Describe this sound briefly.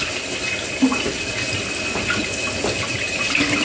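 Kitchen faucet running into a stainless steel sink while raw pork chops are rinsed under the stream. The splashing grows louder and uneven in stretches as the meat and hands move through the water.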